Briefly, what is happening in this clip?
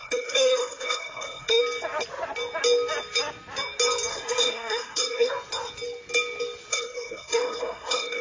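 Large cowbells worn by costumed devils clanging continuously and rapidly as the wearers run.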